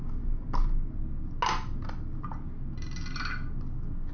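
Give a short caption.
Cardboard box and packaging being opened and handled.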